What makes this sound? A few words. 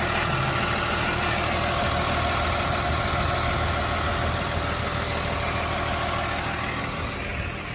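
excavator engine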